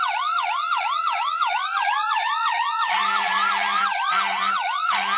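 Fire engine siren sounding, a fast yelp that whoops up and down about three to four times a second over a slower wailing tone. From about two and a half seconds in, a low horn blasts three times over it.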